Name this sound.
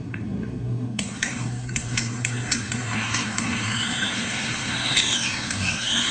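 blender motor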